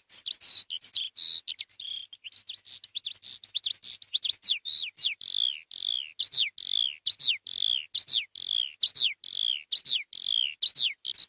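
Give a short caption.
Eurasian skylark singing: a long, unbroken stream of rapid high chirps, warbles and trills.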